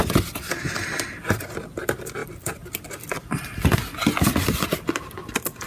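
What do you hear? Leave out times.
White backing liners being peeled off strips of adhesive tape on cardstock, with the card handled between peels: faint, scattered rustles, scrapes and small ticks.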